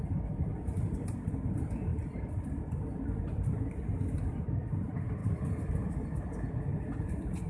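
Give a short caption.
Steady low engine and airflow noise heard inside the cabin of an Airbus A320-family jet airliner climbing out after takeoff, with a faint steady hum underneath.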